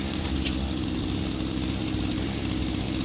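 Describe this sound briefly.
An engine idling steadily, a low, even hum.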